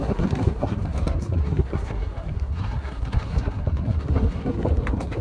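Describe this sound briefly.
Wind buffeting the microphone, with irregular knocks and splashes of choppy water against the hull of a small sailboat under way.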